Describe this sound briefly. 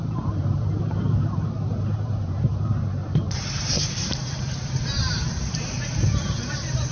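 Outdoor football training ambience: a few sharp thuds of footballs being kicked and faint distant shouts of players over a steady low rumble.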